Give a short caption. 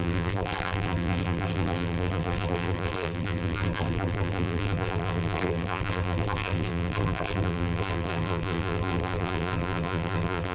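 Steady low hum of a running machine, with scattered sharp clicks and knocks of metal handling as a pickup's hood is held up and unbolted at its hinges.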